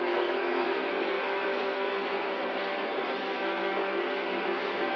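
Ship's crane hoist machinery running steadily while a lifting spreader beam hangs on its wires, a constant mechanical drone with a few steady tones over an even noise.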